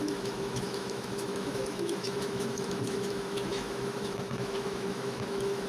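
Children eating rice and chicken curry by hand: scattered small clicks of chewing and fingers working the food on the plates, over a steady hum.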